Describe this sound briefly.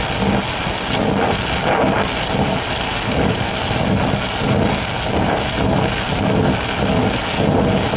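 Oxy-acetylene torch flame running with a steady hissing rush, broken by irregular small pops and crackles, as it fuses the thin edges of two steel farm disc blades together.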